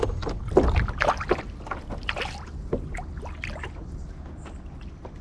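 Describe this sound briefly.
Water lapping against the hull of a paddleboard, with a low rumble and irregular sharp clicks and knocks from rod and tackle being handled on the deck.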